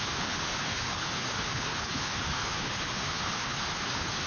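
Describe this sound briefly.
The Nardis waterfall rushing steadily as it pours down a steep rock face in several streams, an even, unchanging hiss of falling water.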